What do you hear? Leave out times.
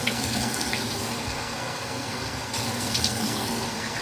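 Water running from a bathroom tap into a sink.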